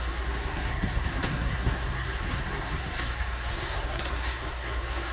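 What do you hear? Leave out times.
Steady low room hum with scattered faint clicks and taps.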